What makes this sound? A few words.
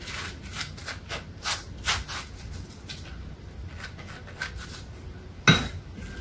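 pastry brush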